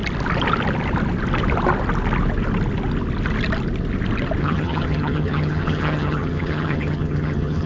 Soft waves on the beach at night at Chez Nono. High tide. In the distance the sound of the waves of the open pacific breaking on the outer reef. in the beginning and in the middle of the recording the grating calls of Brown Noddys can be heard, a species of tern.Recorded with a Sound Devices 702 field recorder and a modified Crown - SASS setup incorporating two Sennheiser mkh 20 microphones. Dummy head microphone facing seaward.